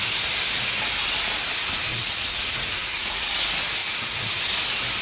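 Screw packaging machine with vibratory bowl feeders running: a loud, steady hiss-like noise with faint irregular low knocks underneath.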